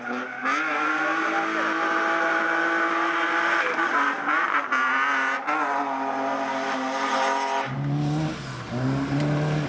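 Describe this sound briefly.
BMW 3 Series (E36) rally car's engine revved hard and held high while it drifts, with its tyres squealing.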